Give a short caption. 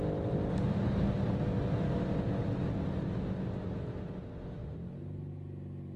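Peugeot 308 GT's 1.6-litre turbocharged four-cylinder engine at full throttle, heard from inside the cabin. The revs climb steadily, and the pitch drops at each upshift of the six-speed manual gearbox.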